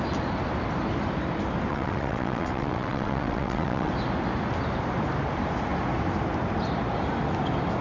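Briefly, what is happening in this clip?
Steady city street ambience: distant traffic noise with a faint steady hum underneath.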